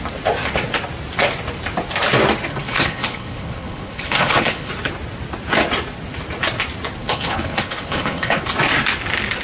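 Clear plastic protective film crinkling and crackling in irregular bursts as it is peeled off an iMac's glass screen, with one sharp snap about two seconds in.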